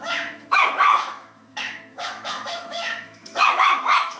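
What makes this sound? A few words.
dog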